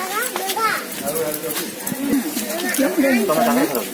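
Several people talking, with higher voices of women or children among them, louder over the last second.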